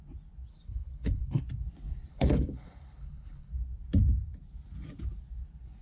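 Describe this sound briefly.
Hand tools and metal parts clicking and knocking against a vehicle's accelerator pedal assembly during a throttle-wire replacement: scattered light clicks with several louder knocks and short scrapes.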